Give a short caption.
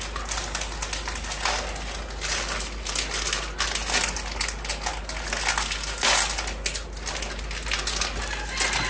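Plastic instant-noodle packet crinkling and rustling as it is bitten and torn open.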